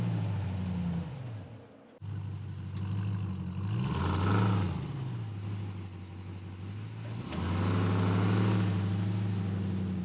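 Supercharged 6.2-litre V8 of a 2021 Ram 1500 TRX, heard through its exhaust. The revs fall away after a rev, and the sound cuts off briefly about one and a half seconds in. It then idles with a quick rev blip about four and a half seconds in, and runs louder as the truck pulls away near the end.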